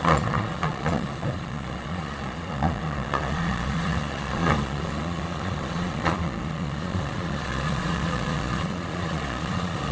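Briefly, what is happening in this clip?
Kobelco SK200 hydraulic excavator's diesel engine running steadily under working load while the bucket digs earth.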